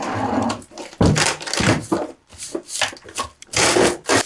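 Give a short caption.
Someone rummaging through a wooden wardrobe drawer: objects rustling, crinkling and knocking as they are shifted about, in irregular bursts.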